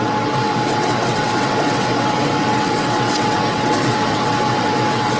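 Lead of a Lamy Scribble 0.7 mm mechanical pencil scratching across paper in handwriting strokes, over a steady hiss and a faint steady tone. A single click near the end.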